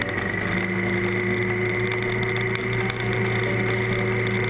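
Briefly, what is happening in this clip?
Trail motorcycle engine running steadily at cruising speed on a dirt track, heard close from a camera mounted on the bike.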